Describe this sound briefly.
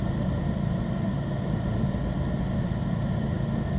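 John Deere lawn tractor engine running steadily while the tractor drives forward, pushing snow with a front push blade. The engine is picked up close, from the hood.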